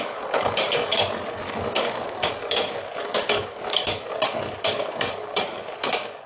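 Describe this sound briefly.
Two Beyblade spinning tops battling in a plastic stadium: sharp, irregular clacks as they strike each other and the stadium, over the steady hiss of their spinning.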